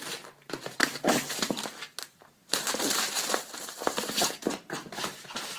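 Newspaper flyers crinkling and rustling in irregular bursts as a teacup Yorkie scrambles over them, with a short lull a little past two seconds in.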